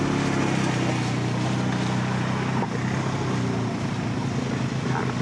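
ATV riding past, its engine running with a steady low hum.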